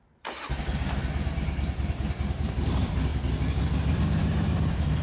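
Harley-Davidson Sportster V-twin engine on a hardtail chopper being started. It fires under half a second in, catches almost at once and runs at a loud, steady idle.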